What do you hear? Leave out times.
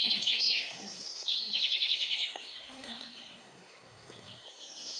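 Birds chirping in bouts of rapid, repeated high notes, with quieter gaps between bouts.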